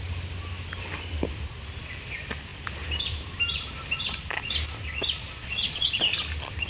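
Birds chirping in short, repeated notes from about two and a half seconds in, over a steady high hiss. Earlier there are a few sharp crunches of footsteps on dry leaf litter.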